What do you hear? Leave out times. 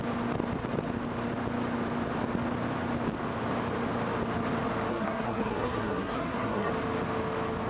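Jet boat engine running hard, with water rushing past the hull.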